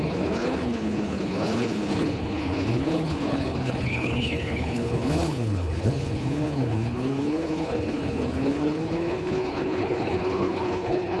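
Yamaha sport motorcycle engine revved up and down again and again during stunt riding, then held at a steadier, higher pitch over the last few seconds.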